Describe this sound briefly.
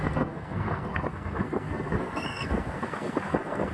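Wind buffeting the microphone of a bike-mounted camera on a road bike riding at about 26–29 mph, a loud, steady rushing noise that flutters unevenly.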